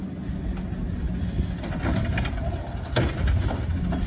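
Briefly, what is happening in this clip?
Front-loading garbage truck with a Curotto-Can carry can: the diesel engine and hydraulics run, with a rising whine early on and a string of clanks and bangs as the arm lifts and dumps a wheeled cart.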